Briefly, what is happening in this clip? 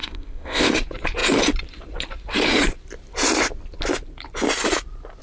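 Close-miked eating of spicy noodles.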